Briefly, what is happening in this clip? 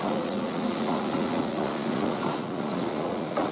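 Kintetsu 12410-series limited-express electric train pulling out of the station. A steady hum sounds under a traction-motor whine that rises slowly in pitch as the train gathers speed.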